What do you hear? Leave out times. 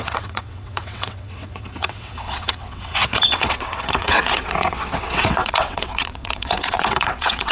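Cardboard candy boxes with clear plastic windows being handled.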